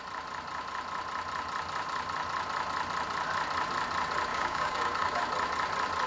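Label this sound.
train engine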